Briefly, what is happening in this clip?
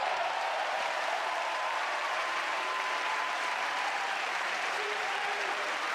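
Tennis rally on an indoor hard court.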